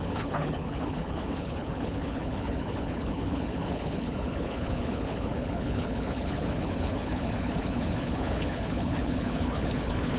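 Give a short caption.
A compact enclosed-cab street sweeper running.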